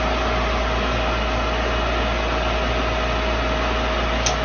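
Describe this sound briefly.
Nidec Neptune variable-speed pool pump motor running steadily at its top speed of 3450 RPM, an even whir with a faint steady whine.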